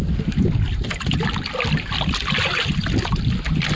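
Sea water sloshing and splashing around a small outrigger boat as a fish is hauled up by handline and lifted from the water. Wind rumbles on the microphone, and there are scattered knocks and clicks of line and hands on the boat.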